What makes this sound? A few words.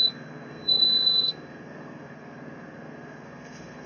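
pressure cooker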